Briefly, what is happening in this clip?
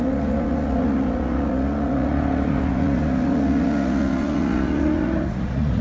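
2016 Ford Mustang GT's 5.0-litre Coyote V8 with a six-speed manual, heard from inside the cabin while driving at highway speed. The engine note rises and falls several times with the throttle, over steady road rumble.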